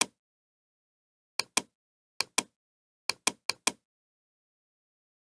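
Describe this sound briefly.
Computer mouse clicking: an irregular series of short, sharp clicks, some in quick pairs or little clusters, with gaps of silence between them.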